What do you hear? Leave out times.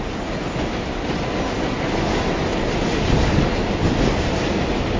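Kawasaki R188 subway cars of a 7 local train pulling into an elevated station, with a steady noise of wheels on the rails that slowly grows louder as the cars pass.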